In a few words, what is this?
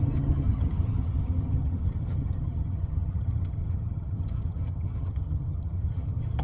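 vehicle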